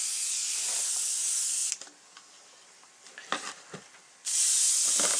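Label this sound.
airbrush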